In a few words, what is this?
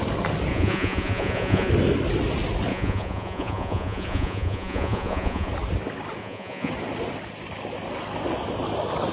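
water and wind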